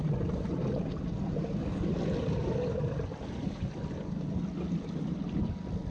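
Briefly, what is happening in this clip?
Fishing boat's motor running steadily at sea, with wind buffeting the microphone.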